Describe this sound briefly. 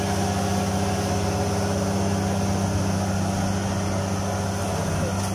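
Diesel engines of tracked Kubota rice combine harvesters running steadily under load, one combine towing another out of deep mud on a cable.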